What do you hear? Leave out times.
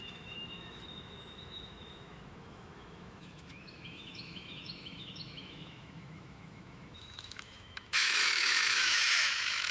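Hand scrubbing of an old painted aluminum boat hull, in long runs of rapid back-and-forth rubbing strokes, with pauses between runs.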